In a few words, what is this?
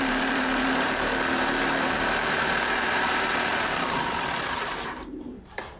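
power tool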